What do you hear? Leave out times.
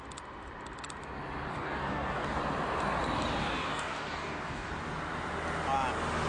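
Road traffic passing close by.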